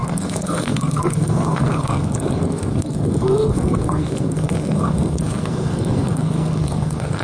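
Dry palm fronds burning and smouldering, crackling with scattered sharp pops and one louder snap about two and a half seconds in, over a faint steady low hum.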